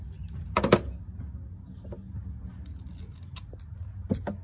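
Metal hand tools (ratchet, extension and spark plug socket) clinking as they are handled, with a clatter of sharp clicks about half a second in and a couple of single clicks later, over a steady low rumble.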